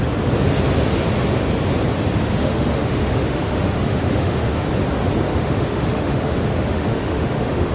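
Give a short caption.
Ocean surf washing steadily, with wind on the microphone.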